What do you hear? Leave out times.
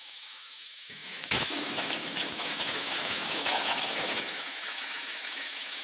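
Hypertherm air plasma torch on a CNC water table cutting steel plate: a steady hiss of air and arc that swells and eases.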